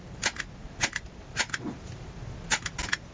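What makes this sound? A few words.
staple gun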